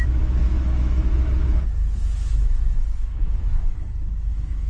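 Steady low rumble of a camper van's engine and tyres heard from inside the cab while driving. A repeating high beep stops right at the start.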